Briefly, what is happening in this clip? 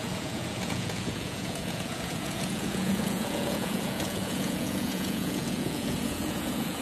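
N-scale model train, a V 100 diesel locomotive model pulling passenger coaches, running along the layout track with a steady whirring rumble from its motor and wheels on the rails.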